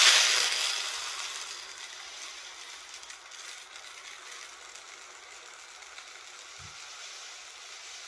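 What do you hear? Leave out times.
Aluminum-coated ammonium nitrate pellets poured from a cup through a plastic funnel into a plastic bottle.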